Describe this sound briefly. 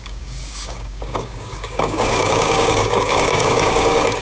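Electric sewing machine stitching through layered patchwork fabric.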